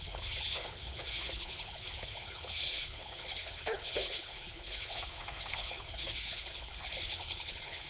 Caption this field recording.
a stream exiting a bog softly babbles as insects chatter and frogs gulp and clatter